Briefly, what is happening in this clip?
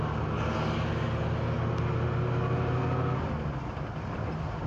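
Car interior noise while driving.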